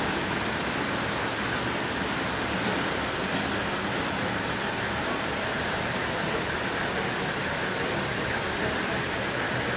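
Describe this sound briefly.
Steady traffic noise of cars and SUVs driving slowly along the street, with some voices of people nearby.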